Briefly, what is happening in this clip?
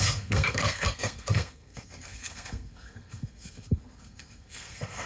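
A cat batting and rolling a cardboard toilet roll tube on a wooden floor: irregular clicks, taps and scrapes of the tube and of claws and paws on the boards, coming in bursts.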